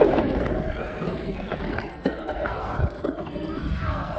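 Electric mountain bike rolling fast down a leaf-covered dirt singletrack: steady tyre noise on the loose ground, with repeated sharp knocks and rattles from the bike over bumps.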